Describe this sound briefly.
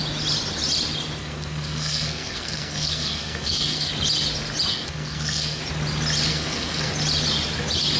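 Small birds chirping in short, repeated calls, over the steady trickle of a small courtyard fountain.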